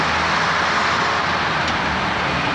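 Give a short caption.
British Rail first-generation diesel multiple unit running along the line as it pulls away, a steady engine drone mixed with rushing wind noise on the microphone.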